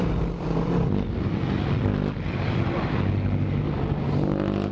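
Suzuki Raider R150 carb's single-cylinder four-stroke engine running as the motorcycle is ridden along the street. Its note shifts in pitch a few times and drops about four and a half seconds in as the bike slows to pull up at the curb.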